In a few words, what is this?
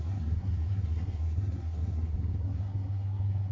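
freight train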